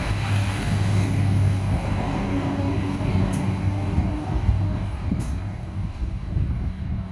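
Two-car Adelaide Metro 3000/3100 class diesel railcar set running past and away, with a low engine hum over wheel-and-rail noise and a few sharp clicks. It fades as the train recedes in the second half.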